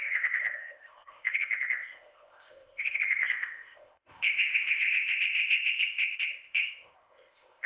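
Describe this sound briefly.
Yellow-vented bulbul (trucukan) female calling to a male, loud.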